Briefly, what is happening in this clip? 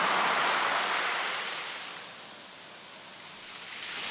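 Sea waves breaking and washing up a shore.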